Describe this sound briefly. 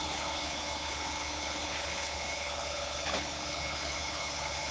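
Lipovak Kar 650 double-chamber vacuum packing machine with gas flush running its cycle: its pump hums steadily.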